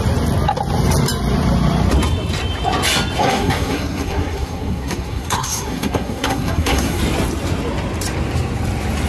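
Parathas frying in ghee on a large flat iron tawa, with a few sharp metal clicks of a ladle and tongs against the griddle, over a steady low rumble of street traffic.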